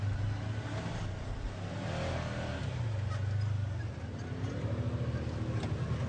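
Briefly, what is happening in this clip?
Side-by-side UTV engines revving, their pitch rising and falling again and again as the machines work along the trail.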